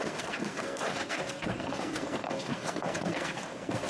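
Footsteps scuffing and knocking irregularly on a rocky cave floor as people walk single file through a narrow passage.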